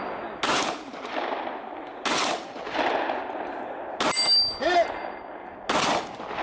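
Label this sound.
rifle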